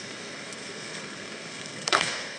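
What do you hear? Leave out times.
A table tennis ball bounced a few times with light, sharp clicks while a player readies her serve.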